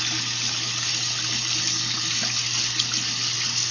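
Hot water running from a sink tap and splashing over a finned RC engine cylinder-head heat sink held in the stream, with a steady low hum underneath.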